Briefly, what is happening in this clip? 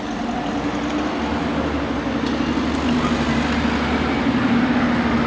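Road traffic over the level crossing: car engines and tyres passing close, with a steady engine hum that grows louder.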